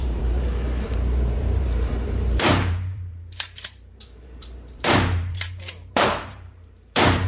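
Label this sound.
shotgun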